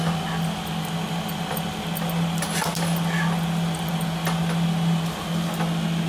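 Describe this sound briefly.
Crabs being scrubbed with a toothbrush and handled over a steel bowl of water: scattered clicks and knocks of shell against the bowl.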